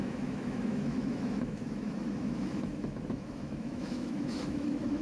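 Typhoon wind blowing hard, with overhead high-voltage power lines ringing out in a steady, eerie drone that swells and fades with the gusts. Heard from indoors through a window pane.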